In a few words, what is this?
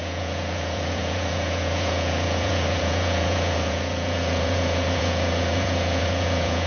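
tractor engine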